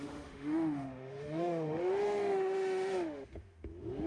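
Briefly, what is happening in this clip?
Can-Am Maverick X3 side-by-side's turbocharged three-cylinder engine through a Yoshimura exhaust, revving up and down hard as the wheels spin and slide through mud and snow.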